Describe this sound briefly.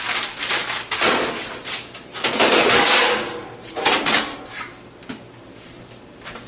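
Metal spatula scraping under bread and parchment paper rustling on a metal baking sheet as baked loaves are slid onto a wire cooling rack, with several sharp knocks of pan and utensil against the countertop.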